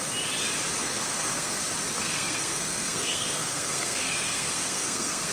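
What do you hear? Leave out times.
Woodland ambience: a steady high-pitched insect chorus.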